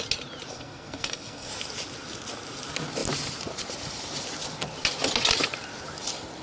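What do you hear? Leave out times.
Sewer inspection camera being pushed down a new sewer line: irregular sharp clicks and knocks from the camera and its push cable over a faint steady hiss.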